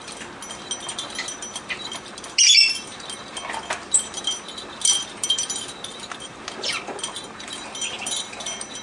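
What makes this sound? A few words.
cowbell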